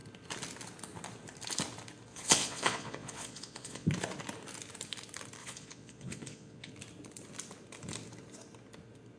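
Plastic football-card pack wrapper crinkling and tearing as it is handled and opened: faint, irregular crackles, the sharpest about two and four seconds in.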